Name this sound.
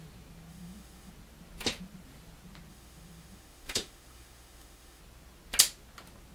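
playing card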